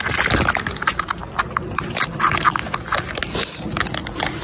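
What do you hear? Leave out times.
Irregular clicks and knocks of handling: plastic Easter eggs clattering in a cloth basket as it is carried and a hand reaches in among them.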